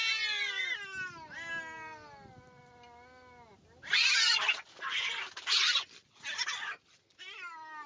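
Two domestic cats in a fighting standoff: long, wavering yowls, then about four loud, harsh hisses past the middle, and another yowl near the end. These are threat calls before a fight.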